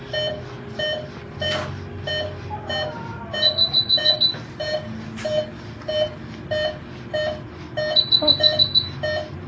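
Veterinary patient monitor beeping steadily with the sedated wolf's pulse, about two beeps a second, with a burst of quick, higher-pitched alarm beeps about every four to five seconds. Two single clicks sound about one and a half and five and a half seconds in.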